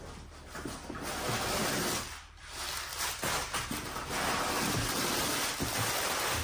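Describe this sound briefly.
Crumpled white packing paper rustling and crinkling as it is handled and stuffed into handbags.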